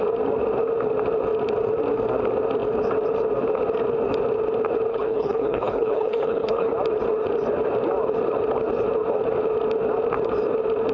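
Wind and road noise on a camera mounted on a bicycle moving at speed: a steady rush with a steady hum running through it, and scattered light clicks.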